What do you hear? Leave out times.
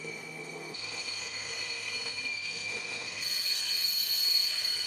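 Su-27 fighter jet engines (twin AL-31F turbofans) running on the ground, a steady high whine over a rushing noise.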